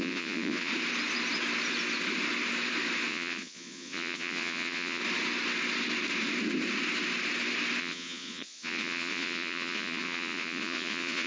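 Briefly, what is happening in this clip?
Steady hiss and low hum from an outdoor nest-cam microphone.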